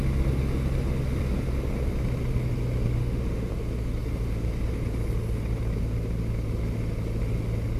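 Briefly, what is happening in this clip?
Motorcycle engine running steadily at cruising speed, a continuous low drone with road and wind noise heard from on the bike.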